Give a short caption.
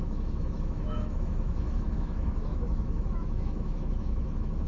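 Car engine and road rumble heard while driving, a steady low drone with the engine note rising and falling slowly as the car speeds up and slows.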